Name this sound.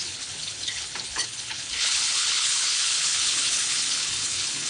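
frying food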